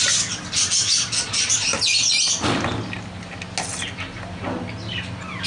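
Budgerigars chirping and chattering, dense for the first two and a half seconds and then sparser, with a few sharp clinks of a metal spoon against the feed bowls.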